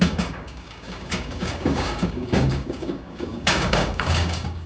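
Table football in play: sharp, irregular knocks and clacks of the hard ball being struck by the figures and hitting the table's walls, with the rods shifting.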